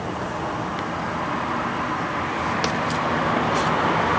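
Steady outdoor background noise with a low rumble, slowly growing a little louder, with a few faint clicks about two and a half seconds in.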